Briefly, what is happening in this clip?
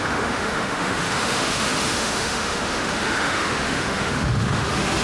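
Wind buffeting the microphone and sea water rushing past a moving boat's hull, the hiss swelling and fading with each wave.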